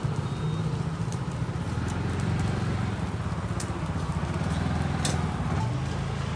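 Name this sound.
scooter engine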